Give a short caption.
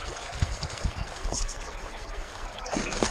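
Shallow, clear stream flowing: a quiet, steady trickling of water.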